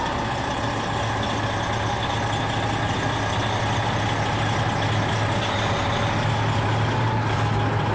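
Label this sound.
truck engine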